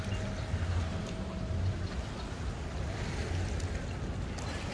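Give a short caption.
Outdoor boat-ramp ambience: a low, uneven rumble of boat and jet-ski engines mixed with wind buffeting the microphone.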